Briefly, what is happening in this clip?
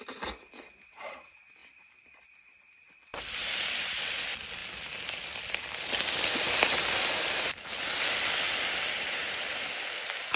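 Food sizzling and crackling as it cooks on a charcoal grill.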